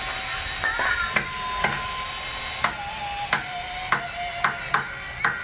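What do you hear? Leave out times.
Cordless drill running as it drives screws into soft wood: a steady motor whine that shifts and drops in pitch as it loads.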